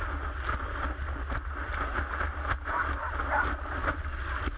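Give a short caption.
Continuous rush and splash of seawater around a surfboard riding through whitewater, heard muffled through a camera on the board's nose, with a heavy low rumble of water and wind buffeting the camera.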